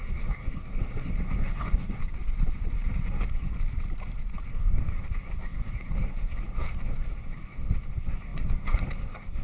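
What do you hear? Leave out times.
Mountain bike riding over a bumpy dirt and grass trail, heard from a camera on the handlebars: a steady low rumble of tyres on the ground and wind on the microphone, with the bike knocking over bumps now and then.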